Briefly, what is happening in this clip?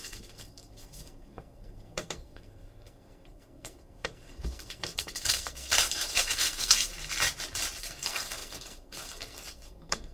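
Foil trading-card packs being handled and torn open, their wrappers crinkling in three separate bursts of crisp rustling, with quieter shuffling of cards between.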